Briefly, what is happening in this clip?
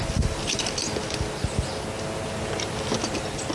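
Handling noises at a curbside water meter box.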